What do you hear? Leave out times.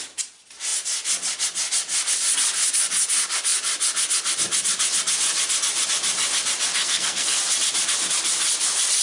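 Hand sanding block with 80-grit paper rubbed back and forth over a primed car fender in quick, steady strokes, cutting the guide coat and orange peel off the filler primer.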